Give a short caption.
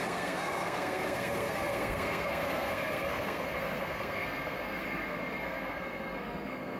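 Passenger train on the South Western Main Line moving through the station.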